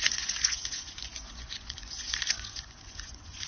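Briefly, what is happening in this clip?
Aluminium foil and plastic wrap crinkling and tearing as they are pulled open around an air-layered root ball, in irregular rustling spells.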